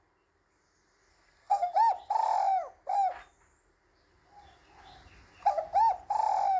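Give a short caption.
Spotted dove cooing.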